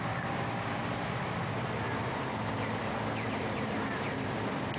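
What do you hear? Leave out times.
Low steady hum of distant go-kart engines under a few short bird chirps.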